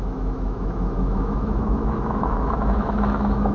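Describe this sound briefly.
Diesel locomotive engine running, heard from inside the cab.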